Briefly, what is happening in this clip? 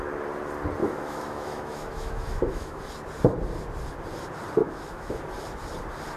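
Distant fireworks shells bursting: a string of about a dozen dull, irregularly spaced bangs, muffled by distance, over a low wind rumble.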